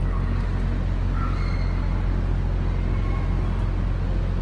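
Steady low hum with a continuous background rumble and hiss; no speech.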